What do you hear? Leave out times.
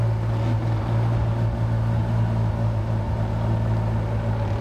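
Ferrari FF's 6.3-litre V12 idling steadily, without revs.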